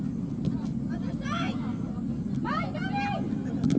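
Footballers shouting calls to each other on the pitch, two short shouts, over a steady low hum, with one sharp knock just before the end.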